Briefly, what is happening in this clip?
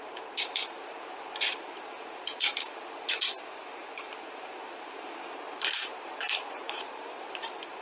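Chrome plating being scraped off the edges of a chrome-plated plastic model part: many short, irregular scrapes.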